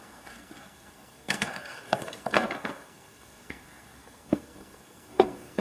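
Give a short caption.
Scattered light taps and knocks from kitchen utensil handling.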